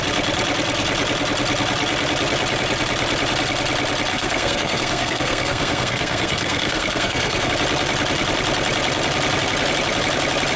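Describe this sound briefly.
Chaika 144A sewing machine running steadily at speed while sewing a decorative stitch, with a fast, even rhythm of needle strokes from the needle bar and stitch mechanism.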